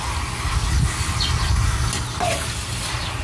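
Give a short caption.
Raw chicken pieces sizzling in hot oil in a metal pan while being stirred with a metal spoon, the spoon scraping and knocking sharply against the pan several times.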